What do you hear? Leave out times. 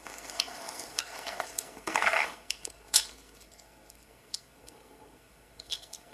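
A plastic bag rustling and crinkling in irregular bursts as it is handled, with a few sharp clicks or knocks.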